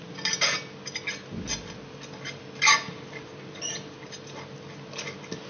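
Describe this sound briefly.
Silicone pastry brush spreading oil over a glass baking dish: scattered light clicks and taps of the brush against the glass.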